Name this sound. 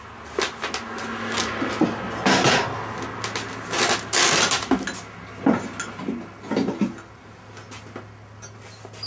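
metal clatter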